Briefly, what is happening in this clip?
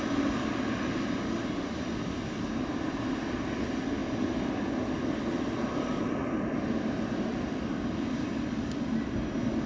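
Boeing 777-300ER's twin GE90-115B turbofans running at taxi power.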